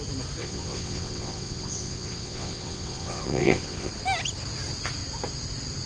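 Steady high drone of insects, with a macaque's brief call falling in pitch about three and a half seconds in, followed by a quick run of short high squeaks.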